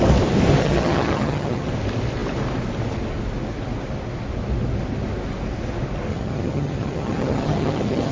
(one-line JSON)
{"title": "Puerto De Sardina, Gran Canaria, waves on stones", "date": "2017-01-26 13:20:00", "latitude": "28.15", "longitude": "-15.70", "altitude": "9", "timezone": "GMT+1"}